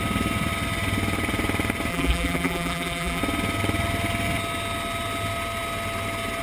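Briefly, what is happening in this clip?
Steady rotor and turbine noise inside the UH-1Y Venom's cabin, with a steady whine.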